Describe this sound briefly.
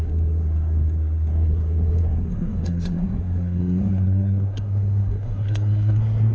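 Honda Civic Type R EP3's four-cylinder engine with an HKS exhaust, heard from inside the cabin.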